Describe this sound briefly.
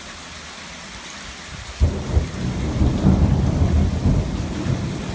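Thunderstorm rain falling steadily.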